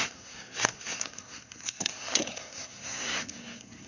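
Hands handling a plastic toy RC car at its open battery compartment: a short rush of noise at the start, then scattered small clicks, rustles and scrapes of plastic.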